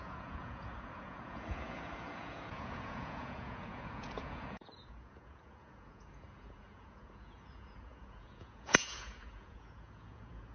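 Driver striking a golf ball off the tee: a single sharp crack about eight and a half seconds in, over a steady low background noise.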